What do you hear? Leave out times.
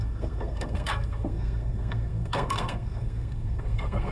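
Steady low hum of a sportfishing boat's engine.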